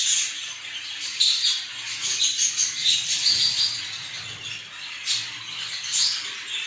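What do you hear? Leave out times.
Many budgerigars chattering together, a dense run of short overlapping chirps and squawks with no pauses. This is the flock chatter used to bring budgies into breeding condition.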